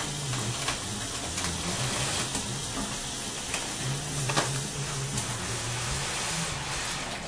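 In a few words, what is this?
sizzling pot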